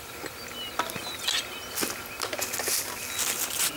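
A series of light, separate knocks and clicks from handling and moving about outdoors, more of them near the end, with a few faint bird chirps.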